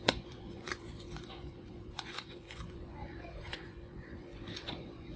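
Hard plastic toys handled on a tabletop: a plastic toy hand grenade turned in the fingers and set down, giving sharp clicks and taps. Two loud clicks come right at the start, then scattered lighter ones.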